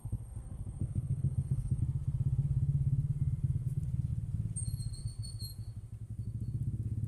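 A low, steady rumble of fast even pulses, like a small engine idling, with a brief high chirp about four and a half seconds in.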